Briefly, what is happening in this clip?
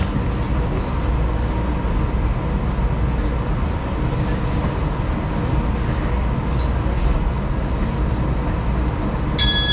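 A Taiwan Railways local electric train gives a steady low rumble with rail noise.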